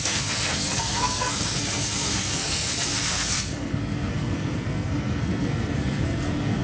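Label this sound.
air blow gun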